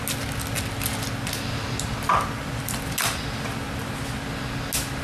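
A small plastic Mash'ems toy capsule being twisted and pulled open by hand: faint scattered ticks and crinkles, with three sharper clicks about two, three and five seconds in.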